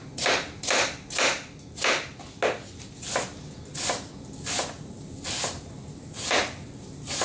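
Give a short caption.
Chef's knife chopping an onion on a cutting board.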